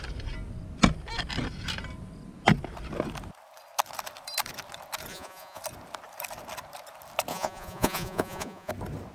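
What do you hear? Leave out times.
Steel spade digging a planting hole in stony, slate-filled ground.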